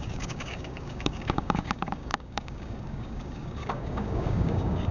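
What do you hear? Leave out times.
Bicycle riding noise on brick pavers: a steady low rumble of wind on the microphone and tyres, with car traffic passing.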